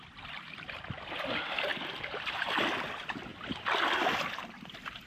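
River water rushing and lapping, swelling and easing in irregular surges.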